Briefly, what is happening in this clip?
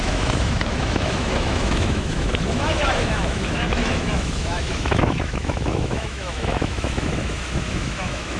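Engine of a small Ferrari-styled speedboat running at speed on the sea, with wind buffeting the microphone and water rushing past the hull.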